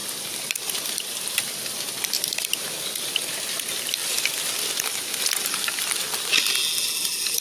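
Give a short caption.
Falling snow pattering steadily: scattered sharp ticks over a soft hiss.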